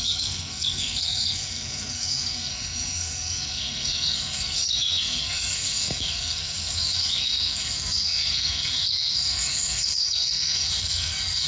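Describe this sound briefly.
Songbirds chirping and twittering: many short, high chirps in quick overlapping runs, over a faint steady hiss.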